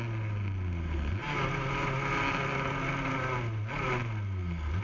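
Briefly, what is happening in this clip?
Racing kart engine heard onboard.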